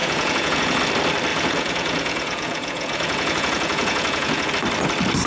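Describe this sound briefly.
Brother domestic sewing machine stitching: a few short runs with pauses.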